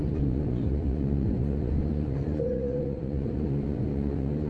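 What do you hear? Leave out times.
Steady engine and airflow rumble inside the cabin of an Airbus A320 airliner in descent.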